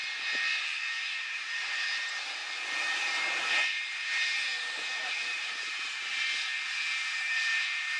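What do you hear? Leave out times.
McDonnell Douglas MD-82 jet taxiing, its rear-mounted Pratt & Whitney JT8D turbofan engines running at low power with a steady whine of several high tones over a rushing noise.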